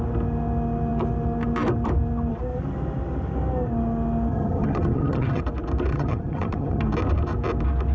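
Excavator's diesel engine running under load with a hydraulic whine that shifts pitch in steps as the boom and bucket move, heard from inside the cab. A few sharp metal clanks a little after one and a half seconds in.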